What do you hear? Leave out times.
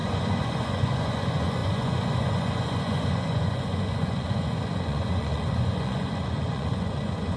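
Gas brazing torch flame hissing steadily on a copper capillary-tube joint that is being brazed red-hot.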